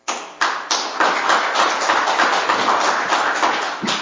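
Congregation applauding: many hands clapping at once, starting about a quarter second in and tapering off near the end.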